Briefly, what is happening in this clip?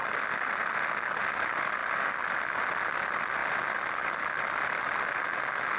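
Small lava pieces jumping and rattling on the cone of a small loudspeaker that is playing recordings of volcanic activity, making a steady, dense, rain-like patter.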